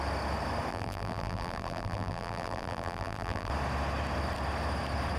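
Diesel engines of aerial ladder fire trucks running steadily, a constant low hum with a broad rumble over it.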